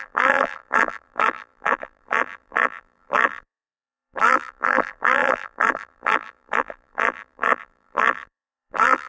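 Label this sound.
duck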